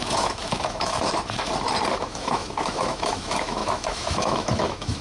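Irregular light taps and knocks with rustling: hands, cloth and plastic being handled right against the phone's microphone.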